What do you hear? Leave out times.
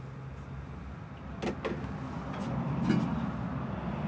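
A few sharp clicks and knocks of kitchen things being handled.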